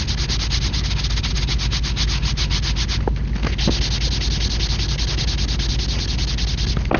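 A pad scrubbed hard back and forth along an aluminium lathe bed, first in rapid strokes several a second, then after a short break in smoother passes. A sharp knock comes near the end.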